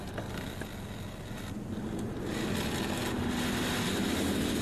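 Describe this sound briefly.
Belanger Saber touch-free car wash spraying tri-foam over the car, heard from inside the cabin.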